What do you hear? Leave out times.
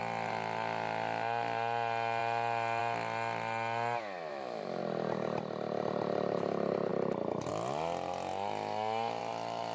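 Two-stroke chainsaw running at high revs under load, ripping lengthwise through a large bayur log.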